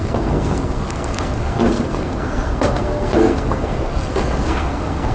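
Mostly quiet, with a few faint taps and scuffs as a toddler's hands and boots move on a steel diamond-plate playground platform. There are also a couple of short, faint voice sounds about one and a half and three seconds in.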